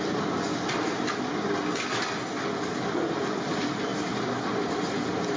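Large kitchen burner roaring steadily under kadais of deep-frying oil, with scattered crackles from the frying.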